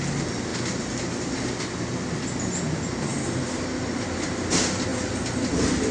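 Steady rumbling background noise of a grocery store interior, with a short knock about four and a half seconds in.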